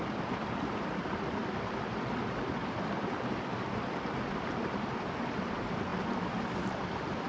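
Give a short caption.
Small mountain stream splashing over a little cascade into a pool, a steady rush of water.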